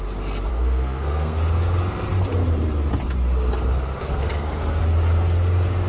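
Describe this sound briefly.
The Isuzu Elf truck's 4HE1-T four-cylinder turbo diesel, heard from inside the cab, pulling away and working up through the gears. Its deep rumble rises in pitch as it accelerates and eases off briefly at each manual gear change.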